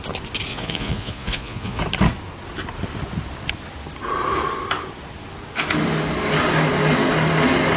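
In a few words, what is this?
toy washing machine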